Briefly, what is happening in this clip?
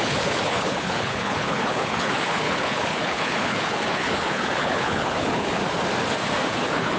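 Ocean surf: small waves breaking and washing up the beach as white foam, a steady rushing wash of noise.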